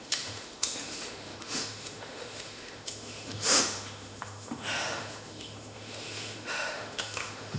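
Eating by hand close to the microphone: chewing and wet mouth noises, and fingers squishing rice and curried meat, with scattered small clicks and a louder noisy burst about three and a half seconds in, over a faint steady low hum.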